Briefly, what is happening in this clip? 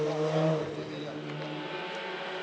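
Racing car engine accelerating hard up a mountain hill-climb road, its pitch climbing through each gear and dropping sharply at every upshift.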